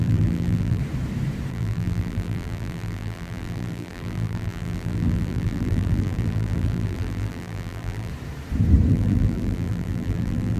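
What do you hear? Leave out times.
Thunder rumbling continuously in rolling swells.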